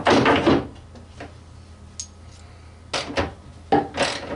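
Wrench and bolt hardware knocking and scraping against a pine storage cabinet as nylon lock nuts are tightened onto the bolts joining the two units. A burst of handling at the start, a small metallic clink about two seconds in, then a few louder knocks and scrapes near the end.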